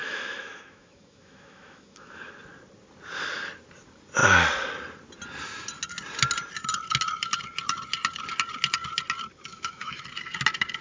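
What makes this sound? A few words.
spoon in mug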